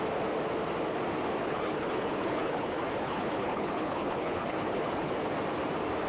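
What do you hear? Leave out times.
Steady rush of whitewater in tidal rapids.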